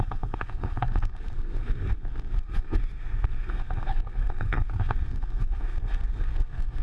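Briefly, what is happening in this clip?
Handling and wind noise on a camera strapped to a walking dog's harness: a steady low rumble with many irregular knocks and rubs as the camera jostles with each step.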